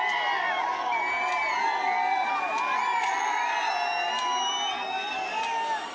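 A large crowd shouting and cheering with many overlapping voices, some rising to high whoops. A few sharp cracks sound through it.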